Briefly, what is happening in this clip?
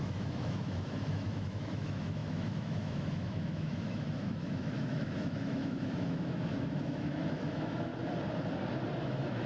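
A field of dirt modified race cars' V8 engines running together in a steady, dense drone.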